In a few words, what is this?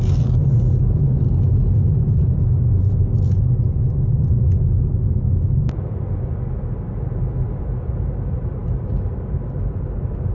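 vehicle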